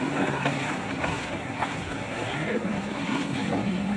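Water rushing and wind around J24 sailboats under sail, with a few light clicks from aboard. A low steady hum comes in about two and a half seconds in.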